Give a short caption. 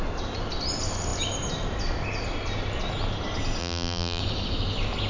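Several songbirds singing at once: a chorus of overlapping chirps, rapid trills and runs of short repeated notes.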